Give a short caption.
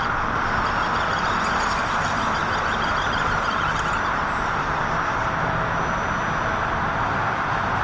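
Radio-controlled rock crawler with a stock 20-turn brushed electric motor driving slowly over rocks, a steady, even whir of motor and gears with no distinct knocks.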